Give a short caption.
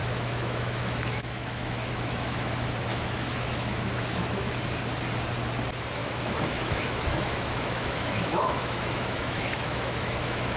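Insects trilling steadily in high, unchanging tones over a soft, even hiss of rain, with a few faint small knocks.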